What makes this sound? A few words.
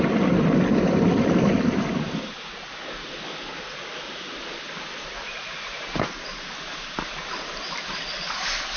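creek water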